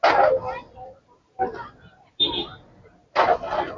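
Brief snatches of people talking nearby, in four short bursts with silence between them. The first burst is the loudest.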